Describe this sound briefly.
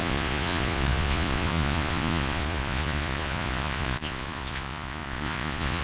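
Low, uneven rumble of a motor vehicle engine running in the background.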